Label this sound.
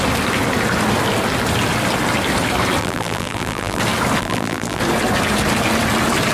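water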